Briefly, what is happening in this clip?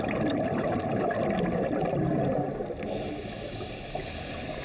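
Muffled underwater bubbling and gurgling heard through a camera's dive housing, typical of a scuba diver's exhaled regulator bubbles.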